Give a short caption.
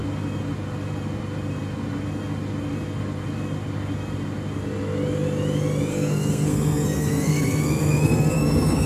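Candy washing machine on its final spin: the drum turns with a steady motor hum and a faint wavering whine.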